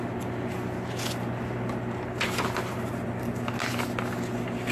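Paper pages of a handmade notebook insert being turned by hand: a brief papery rustle with each page, about five over the few seconds. A low steady hum runs underneath.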